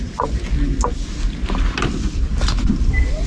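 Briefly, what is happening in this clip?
Rustling and scattered soft clicks of a hand stroking and rubbing a cat's fur, over a low steady rumble.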